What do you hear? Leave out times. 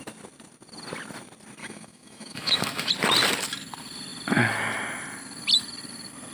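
Small birds giving short, high chirps now and then.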